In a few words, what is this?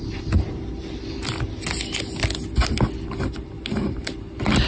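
foil wrapper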